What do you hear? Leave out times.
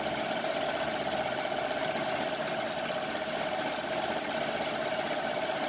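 Multi-needle embroidery machine running steadily as it stitches, a continuous even mechanical hum without pauses.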